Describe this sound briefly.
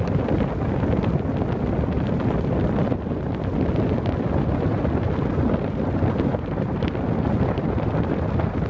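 Steady wind noise buffeting the microphone aboard a ferry under way, over the ferry's running noise and the rush of water.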